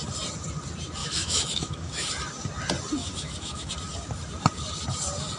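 A cloth rubbing and wiping the outside of a uPVC pipe, with scuffs of hands handling the pipe and one sharp click about four and a half seconds in.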